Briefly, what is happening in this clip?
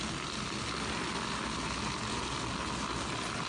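Coins being fed into a self-service coin-counting machine: a steady clatter of loose change rattling through it as it counts.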